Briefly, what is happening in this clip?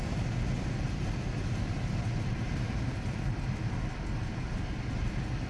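Steady road noise of a car driving at highway speed, heard from inside the cabin: a low engine and tyre rumble with wind hiss.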